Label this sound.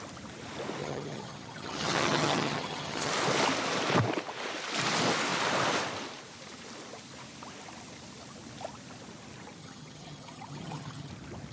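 waves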